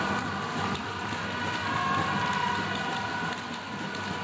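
Loud, steady din of spectators in a shooting hall, with several sustained horn-like tones held over the crowd noise.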